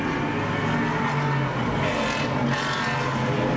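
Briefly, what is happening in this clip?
Rolex Series sports car engines running at racing speed on the circuit, loud and steady.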